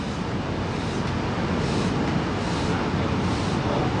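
Steady room noise, an even hum and hiss with no ball strikes or other distinct sounds.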